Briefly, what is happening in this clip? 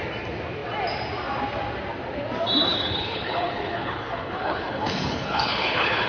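Volleyball rally in a school gym.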